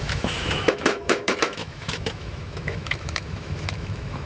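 A quick run of sharp taps about a second in, then scattered lighter taps: eggs being cracked on a metal camping cup and the cups knocking, over a steady low background noise.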